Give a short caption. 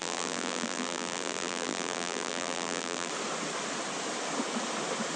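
Small rocky brook rushing steadily over a little cascade between boulders.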